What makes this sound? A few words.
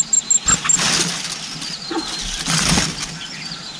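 insect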